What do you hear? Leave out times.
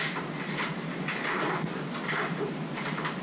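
Kitchen handling sounds: a busy run of clinks and knocks from a metal mixing bowl and utensils on a wooden worktop.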